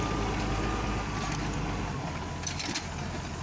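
Claas Arion 630 tractor's six-cylinder diesel engine running steadily, with a brief rattle of metal about two and a half seconds in.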